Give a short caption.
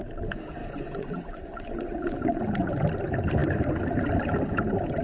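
Scuba diver's breathing heard underwater through the regulator.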